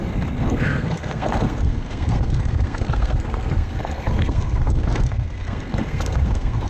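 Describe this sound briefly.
Mountain bike ridden down a rough, rocky trail: steady wind buffeting on the helmet camera's microphone, swelling and dropping with speed, over tyres on dirt and stones and the bike rattling and knocking across bumps.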